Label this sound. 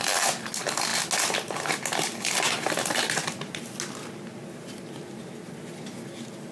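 card wrapper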